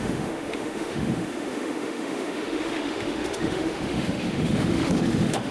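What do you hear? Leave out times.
Wind gusting over the microphone of a camera carried on a mountain bike riding at race speed, with the bike's rolling noise underneath.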